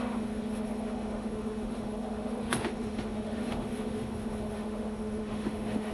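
Steady low electric hum from the motor of a baby's Rock 'n Play rocking sleeper. Over it come faint rubbing and a small click about two and a half seconds in, as a cloth rag wipes a metallic leather tote.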